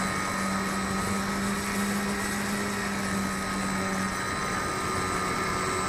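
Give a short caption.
Motor and propeller of a radio-controlled model airplane, heard from a camera mounted on the plane: a steady buzzing drone over rushing wind.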